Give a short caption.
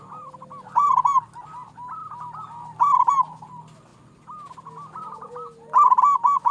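Zebra dove (perkutut) cooing: repeated trilled coo phrases.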